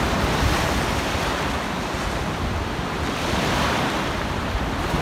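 Surf from low waves breaking and washing up a sandy beach: a steady hiss of water that swells a little about four seconds in.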